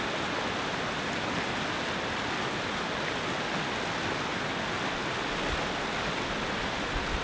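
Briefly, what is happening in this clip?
Whitewater river rapids rushing over rocks, a steady, unbroken rush of water.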